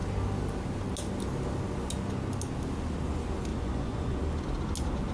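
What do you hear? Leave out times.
About half a dozen small, sharp clicks.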